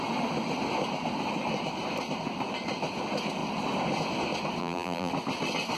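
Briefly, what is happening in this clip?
Rajdhani Express passenger coaches rolling past close by: a loud, steady rush of wheel-on-rail noise with rapid, dense clatter.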